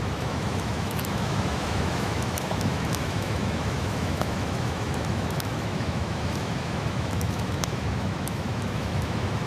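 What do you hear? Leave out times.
Wood campfire crackling with scattered sharp pops over the steady wash of ocean surf.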